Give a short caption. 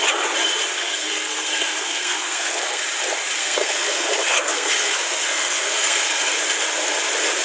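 Concrete pump running while wet concrete is discharged through its delivery hose.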